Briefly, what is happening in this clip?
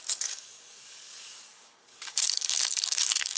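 Honda Super Cub 110's roller drive chain clinking and rattling as gloved hands handle and fit it, with scattered sharp metal clicks and a few longer bursts of rattling.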